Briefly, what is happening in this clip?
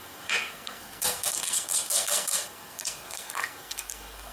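Wire whisk ticking rapidly against the side of a ceramic bowl as eggs are beaten into a thick pumpkin cream, in two spells of quick clicks, with a few single sharp clicks such as an eggshell cracking.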